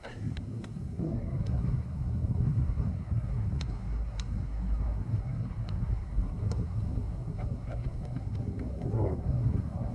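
Wind buffeting the microphone in a heavy low rumble. Scattered sharp taps come through it from the roundnet ball being hit and bouncing off the net during a rally.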